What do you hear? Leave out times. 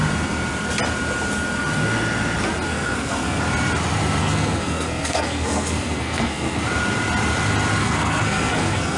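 Several Richpeace programmable pattern sewing machines running at once.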